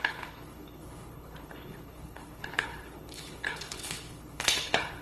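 Dungeness crab shell cracking and snapping as sauce-covered legs are pulled apart by hand, with wet squishing. A few short sharp cracks, the loudest two close together near the end.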